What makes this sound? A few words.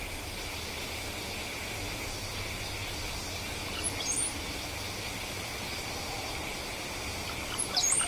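birds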